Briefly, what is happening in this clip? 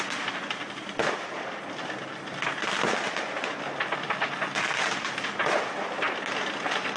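Stored fireworks going off in a burning fireworks factory: a steady crackle with spells of rapid popping and several sharp single bangs.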